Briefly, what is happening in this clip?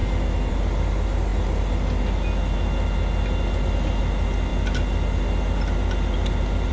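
Skid steer's diesel engine running steadily with a deep, even drone.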